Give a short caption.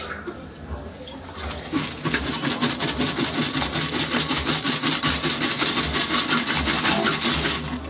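Passion fruit pulp and sugar being rubbed by hand against a mesh strainer: a rapid, gritty, wet scraping in quick repeated strokes.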